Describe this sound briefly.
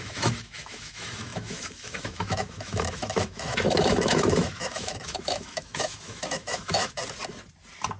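Plastic air-intake duct and its rubber boot being handled and worked into place over the engine, with scattered clicks and rubbing.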